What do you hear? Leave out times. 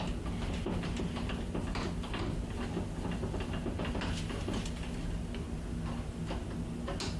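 A hand screwdriver tightens the mounting screws of an interior door knob, making irregular small metallic clicks and ticks. A steady low hum runs underneath.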